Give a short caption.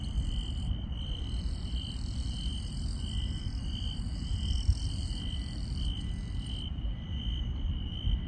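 Grass insects chirring at night.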